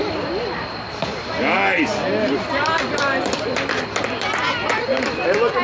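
Voices around a youth baseball field, with one shout about one and a half seconds in. A single sharp knock comes just after half a second in, and a run of irregular sharp clicks or knocks follows in the second half.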